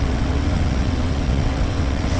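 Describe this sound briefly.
Teksam SPSM1600 manhole-production machine running: a steady low hum of its motors and drive, unchanging throughout.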